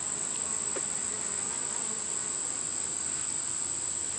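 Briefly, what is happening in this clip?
Insects trilling steadily at a high pitch, one even, unbroken sound with no pauses.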